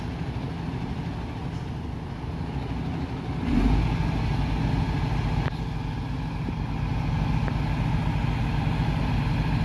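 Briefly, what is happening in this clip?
MAN TGS 26.320 garbage truck's six-cylinder diesel engine idling.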